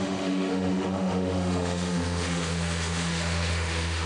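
Propeller-driven aircraft engines running: a loud, steady drone made of many even tones, drifting slightly lower in pitch. A rushing hiss grows in from about halfway through.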